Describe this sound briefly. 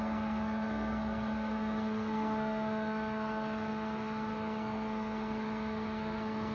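2.2 kW CNC router spindle running steadily at 14,000 rpm, a constant whine.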